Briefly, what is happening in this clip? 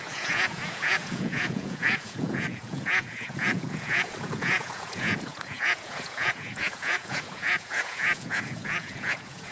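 A flock of mallards quacking.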